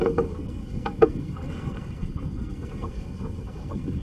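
Steady low rumble of water slapping against the hull of a boat drifting on choppy water, with wind noise, and a few short knocks in the first second and a half.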